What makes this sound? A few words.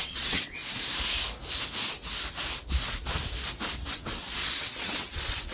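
scrubbing brush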